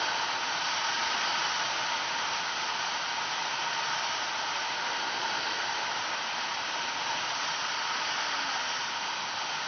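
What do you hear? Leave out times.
Wind rushing over the microphone on a moving Bajaj Pulsar NS200 motorcycle, with the single-cylinder engine's hum underneath.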